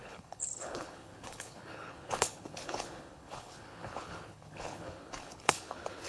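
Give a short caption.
Footsteps crunching through dry leaf litter and twigs on a forest floor: an irregular crackle of steps.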